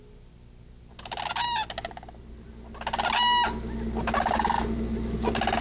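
Cranes calling: a series of loud, rolling, rattling calls, one fainter call about a second in, then three louder ones in quick succession from about three seconds in.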